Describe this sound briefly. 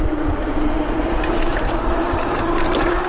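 Riding noise on an e-bike: wind rumbling over the camera microphone and tyres rolling on wet pavement.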